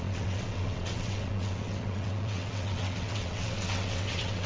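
Steady low hum with an even hiss over it, the running of a kitchen ventilation fan.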